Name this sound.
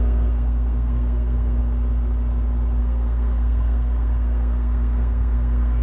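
hum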